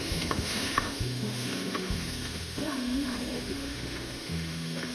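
Ginger-garlic paste and whole spices sizzling in hot ghee in an aluminium pressure cooker base. A spoon stirs them, scraping and clicking against the pan. The paste is being sautéed until its raw smell cooks off.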